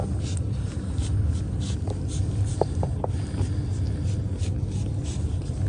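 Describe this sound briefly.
Newborn French bulldog puppies nursing.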